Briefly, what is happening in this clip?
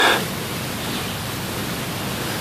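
Long, soft breaths blown into a smouldering char-cloth ember inside a jute-rope tinder bundle to coax it into flame.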